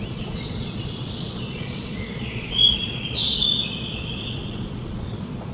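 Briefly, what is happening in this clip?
A songbird singing.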